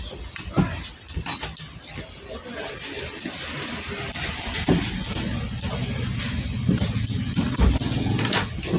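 Fingers mashing and mixing boiled potato with salt and chilli on a plate: soft, irregular clicks, squelches and taps of hand on food and plate.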